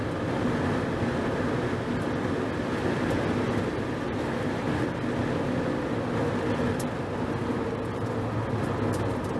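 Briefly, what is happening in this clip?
Rimac Nevera R electric hypercar accelerating hard, heard from inside the cabin.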